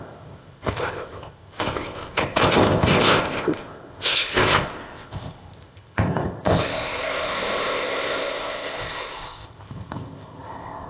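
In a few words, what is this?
power drill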